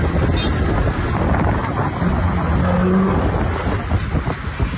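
Road traffic heard through heavy wind buffeting on the microphone, with a low engine rumble throughout. A steady low hum stands out for about a second midway.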